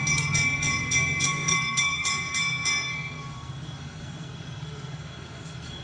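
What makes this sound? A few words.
scissors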